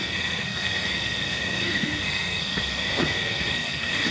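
Night insect chorus, probably crickets, a steady high-pitched trilling with no pause. A few short clicks or snaps sound over it, the loudest about two and a half seconds in.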